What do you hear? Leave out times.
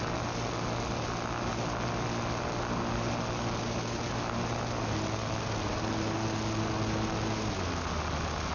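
Model airplane's motor and propeller running in flight, heard from a camera on the plane under heavy wind rush. The motor's pitch shifts up and down in steps several times.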